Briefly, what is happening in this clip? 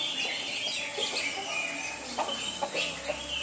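Chickens clucking, over a constant high chirping throughout.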